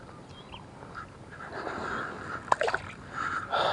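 Water splashing and sloshing at the edge of a pond, with a sharp splash about two-thirds of the way in and more sloshing near the end: a peacock bass being released back into the water.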